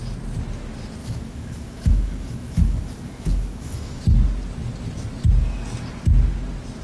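Chocolate cake ball being rolled and pressed by a gloved hand in a small ceramic dish of cocoa-and-coconut crumbs: about six dull low thumps over a few seconds, with faint crumb rustling and clicks.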